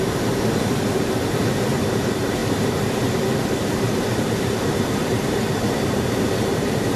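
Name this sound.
jet engine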